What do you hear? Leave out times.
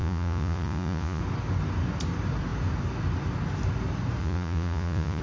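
Steady low background rumble.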